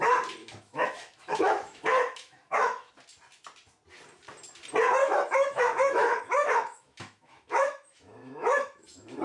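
Hungarian Vizsla puppy barking repeatedly at a cat, short barks about one a second. After a brief pause, a longer unbroken stretch of barking follows in the middle, then more short barks.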